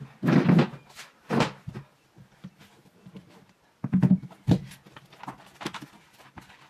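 Objects handled on a wooden desk: a few knocks and thuds as a phone and a hardback Bible are moved and set down, loudest near the start and again around four seconds in, then lighter taps and rustling as the book is opened.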